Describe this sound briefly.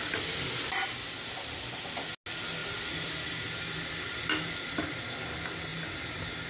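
Hot oil sizzling steadily as fried kalojam (milk-powder dough balls) are lifted out one at a time with a metal spatula.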